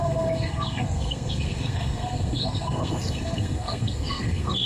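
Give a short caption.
Birds chirping and calling, with many short chirps and a few longer held calls, over a steady low rumble.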